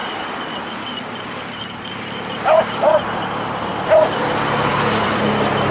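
Beagles trailing a rabbit give three short barks, two close together and a third about a second later, over a steady background hiss.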